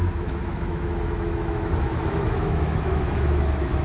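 Cabin noise of a 1998 New Flyer D40LF transit bus at freeway speed: the low drone of its Cummins ISC diesel engine over steady tyre and road noise. The drone eases just after the start and grows stronger again from about two seconds in.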